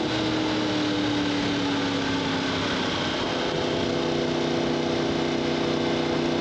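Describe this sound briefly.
Yamaha R1M's crossplane inline-four engine running through an Akrapovic exhaust.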